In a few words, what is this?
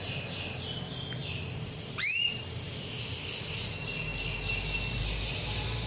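canary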